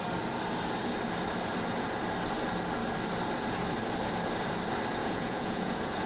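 Steady machine whir and hiss from a powered-up Tsugami BU26-SY CNC Swiss-type lathe, with a faint low hum underneath.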